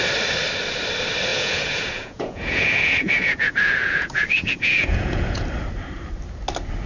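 Breathing close to a headset microphone with a whistling note on the breath, loudest about two to three seconds in, followed by a few sharp computer clicks.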